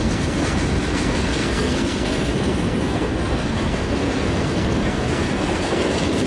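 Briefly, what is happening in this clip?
Freight train cars (autoracks and covered hoppers) rolling steadily past on steel wheels, a continuous rumble with the wheels clicking over the rail joints.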